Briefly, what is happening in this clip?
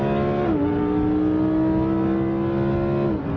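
Lamborghini supercar engine heard from inside the cabin under hard acceleration.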